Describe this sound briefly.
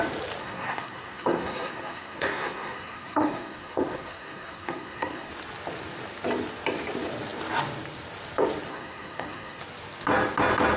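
Spatula stirring fish pieces in a simmering mustard-curd gravy in a non-stick pan: faint sizzling under soft, irregular scrapes and taps of the spatula on the pan.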